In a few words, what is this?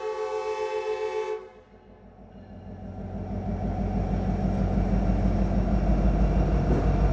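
freight train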